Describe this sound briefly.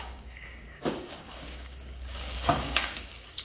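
Cardboard packaging being handled: irregular knocks and rustles of box flaps and a cardboard insert, and plastic wrap rustling around a wrapped lamp shade as it is gripped, over a low steady hum.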